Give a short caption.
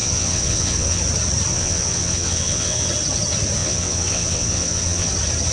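Insects chirring in one steady, unbroken high-pitched drone over a low background rumble.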